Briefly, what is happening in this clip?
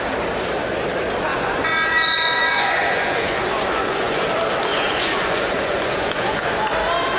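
Crowd of spectators and coaches in an arena shouting over one another throughout a wrestling bout.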